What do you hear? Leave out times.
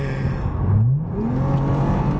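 Lexus car's engine, heard from inside the cabin, accelerating in several pulls.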